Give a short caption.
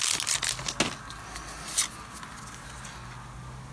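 Pokémon booster pack's foil wrapper being torn open and crinkled.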